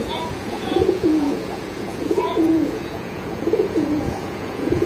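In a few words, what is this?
pigeon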